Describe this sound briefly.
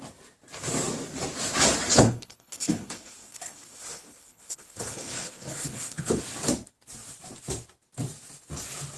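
Cardboard shipping box and its packing being handled.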